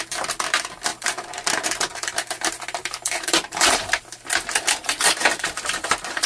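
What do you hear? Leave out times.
Action-figure packaging being opened by hand: rapid crinkling of stiff plastic and card.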